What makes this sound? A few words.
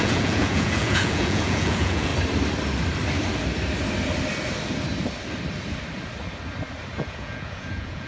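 freight train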